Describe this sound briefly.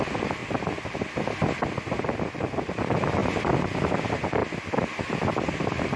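Steady rushing air noise with rapid irregular buffeting, like a fan's or wind's airflow hitting the microphone.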